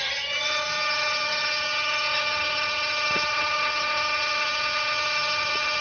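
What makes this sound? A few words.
warning siren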